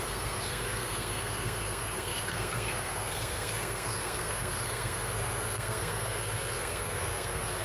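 Insects trilling in a steady high-pitched hum, with faint scattered chirps and a low rumble underneath.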